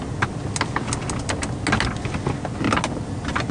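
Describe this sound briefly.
2015 Chevy Silverado's plastic dash trim being fitted back into place around the new head unit: scattered clicks, taps and rustles of panels and wiring being handled.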